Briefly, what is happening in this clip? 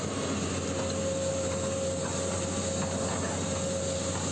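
Huina 1594 RC excavator working in sand: a steady mechanical drone with a constant whine, broken now and then by sharp clicks and knocks.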